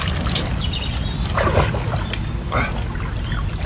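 Water splashing and sloshing around a capsized inflatable kayak as a swimmer moves beside it in the water, in several short splashes about a second apart over a steady low rumble.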